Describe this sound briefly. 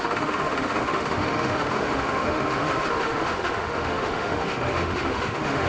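Ford 3600 tractor's diesel engine running steadily, with no change in pace.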